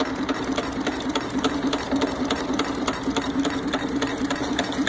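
Model Denny hot air engine running steadily, its moving parts clicking in a fast, even rhythm over a steady hum.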